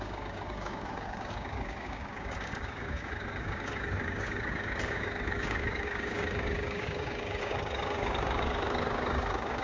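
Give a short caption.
A heavy diesel truck engine idling, growing steadily louder as it is approached.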